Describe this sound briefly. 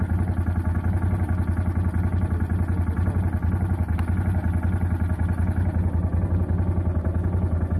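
CFMoto 850 quad's V-twin engine idling steadily.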